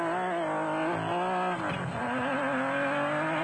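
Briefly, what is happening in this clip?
Off-road race vehicle's engine running hard at high revs.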